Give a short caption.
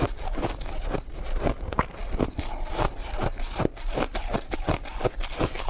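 Close-miked crunching of shaved ice being chewed, mixed with a metal spoon scraping and scooping through a tray of shaved ice, a dense, continuous crackle.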